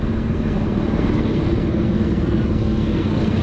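Vehicle engine running at a steady speed while driving, a low, even hum with road noise.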